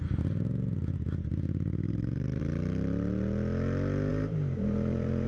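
Yamaha MT-07's 689 cc parallel-twin engine pulling away at low revs, then accelerating with its note rising steadily. About three-quarters of the way through the pitch drops sharply at an upshift, then climbs again.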